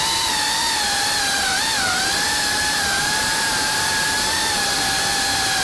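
GEPRC CineLog35 FPV quadcopter's brushless motors and propellers whining, heard close from the onboard camera over a loud rush of wind and prop wash. The whine holds a fairly steady pitch, wavers briefly about two seconds in, and begins to sink near the end as the throttle eases.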